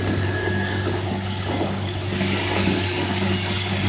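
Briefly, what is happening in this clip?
Wet-spray cellulose insulation being blown from a hose nozzle into a wall cavity: a continuous rushing hiss of fibre and water mist over a steady low hum.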